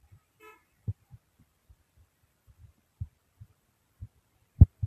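Scattered dull low thumps, about six of them, the loudest a little before the end. A brief distant vehicle horn toots once under a second in.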